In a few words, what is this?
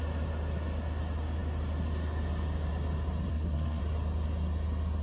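bulldozer engine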